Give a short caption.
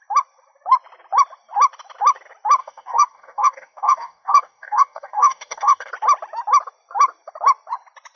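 Female white-breasted waterhen calling.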